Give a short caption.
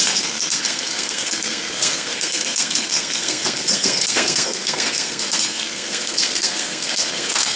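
K'nex ball machine running: plastic balls rolling and dropping along plastic tracks and lifts, a continuous clatter of small clicks and rattles with occasional louder knocks.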